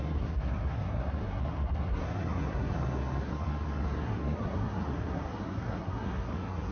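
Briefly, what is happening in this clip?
Steady city road traffic: cars and vans running along a multi-lane road, a continuous rumble of engines and tyres.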